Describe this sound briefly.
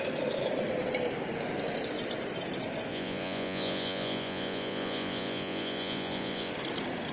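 Steady rushing of a small mountain river, an even hiss.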